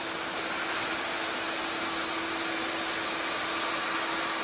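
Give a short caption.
Boeing 787 Dreamliner's jet engines running at low power during pushback.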